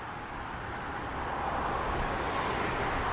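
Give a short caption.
Freight train of hopper wagons rolling past.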